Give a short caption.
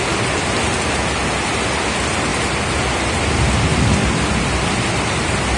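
Heavy rain falling steadily on a wooden deck and the surroundings, with thunder.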